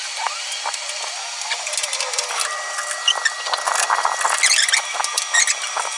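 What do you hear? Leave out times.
Fast-forwarded sound of flat-pack wardrobe assembly: a rapid jumble of clicks and clatter from panels, screws and a cordless drill, with short squeaky chirps, as sped-up voices and tool noises become.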